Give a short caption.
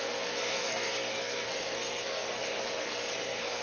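Aquarium pump and water circulation running steadily: an even hum under a constant hiss.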